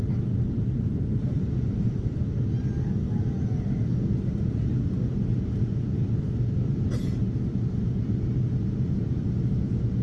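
Steady, loud low cabin noise of an airliner in descent, heard inside the passenger cabin: jet engine and airflow noise. A brief click sounds about seven seconds in.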